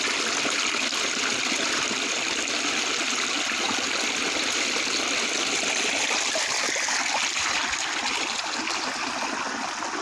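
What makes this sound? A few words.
creek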